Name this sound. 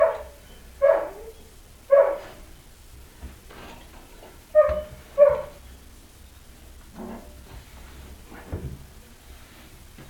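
dog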